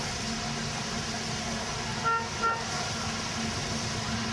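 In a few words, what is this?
toot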